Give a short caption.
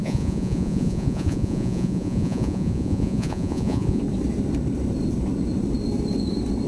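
Steady low rumble of a commuter train car running on the rails, heard from inside the passenger car, with scattered clicks and knocks.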